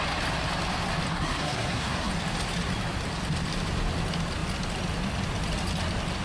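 A 7¼-inch gauge miniature steam locomotive and its passenger carriages running along the track away from the listener. It makes a steady low rumble that eases slightly in the first second, with a few faint knocks.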